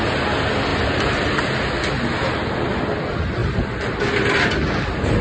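Steady rushing noise at a commercial kitchen grill station, with a brief brighter hiss about four and a half seconds in.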